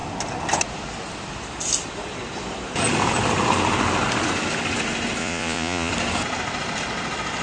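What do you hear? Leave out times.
City street traffic noise.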